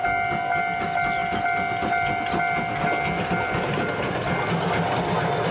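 Steam locomotive dressed as Thomas the Tank Engine passing with its passenger carriages: a long steady whistle sounds over the running train and fades out about four seconds in, leaving the rolling clatter of the carriages going by.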